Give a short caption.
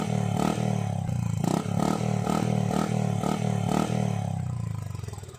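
Honda H'ness CB350's air-cooled single-cylinder engine running, heard at its single chrome silencer.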